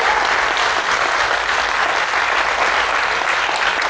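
Congregation applauding: a steady clapping of many hands.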